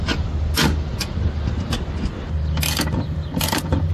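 A few faint, sharp metallic clicks and clinks of a socket wrench and bolt as an oil catch can's mounting bracket is fastened in place.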